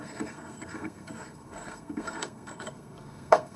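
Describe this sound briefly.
Steel lathe tooling being handled on the cross slide: a threaded clamp stud is drawn out of its block with light scraping and rattling.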